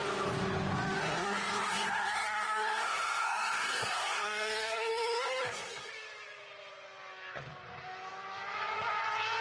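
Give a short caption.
Former Ferrari Formula 1 car's engine at high revs, its pitch climbing and dropping sharply at each upshift.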